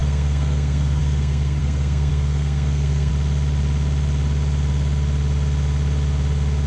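Rayco RG50 stump grinder's engine running steadily at an even speed, with no change in load.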